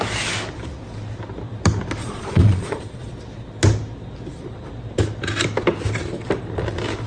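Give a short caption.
Cardboard figure box handled and opened with scattered sharp taps and scrapes.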